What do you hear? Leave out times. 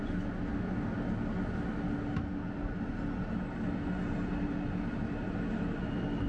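R160 subway train pulling out of the station and picking up speed, heard from inside the car: a steady rumble of wheels on rail under the propulsion hum.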